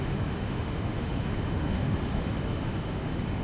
Mahale NP, Tanzania - ambiant birds and waves
Recorded on Mini-disc (back in the day!)